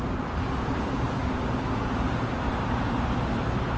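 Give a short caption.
Steady low mechanical drone with a faint hum.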